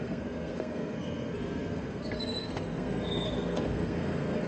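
Steady rumble of street traffic, with a few faint clicks and a couple of short high beeps in the middle.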